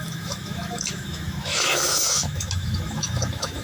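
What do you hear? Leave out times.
Fingers mixing rice into runny dal on a steel plate, making wet squelching sounds with many small irregular clicks.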